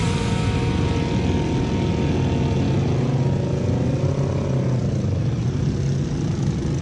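Motorcycle engines of a large group ride running together as a loud, steady drone, with one engine's pitch rising and falling about halfway through.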